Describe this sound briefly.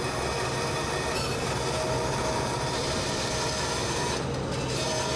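Bandsaw blade resawing a hardwood board, fed slowly by hand.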